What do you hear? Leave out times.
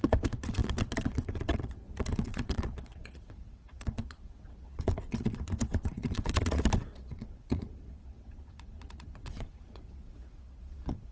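Typing on a computer keyboard while writing code.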